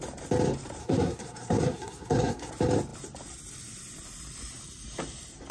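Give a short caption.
Metallbaukasten-built toy hammer driven by a Märklin 4135 toy steam engine, striking over and over with a short ringing metal clang.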